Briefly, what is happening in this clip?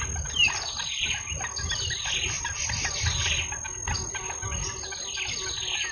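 Bittern chicks begging at the nest.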